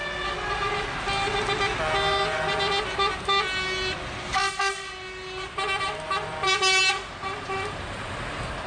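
Lorry air horns sounding in repeated held blasts, several overlapping at different pitches, over the low running of diesel truck engines. A brighter, higher horn blast comes about four and a half seconds in and another about six and a half seconds in.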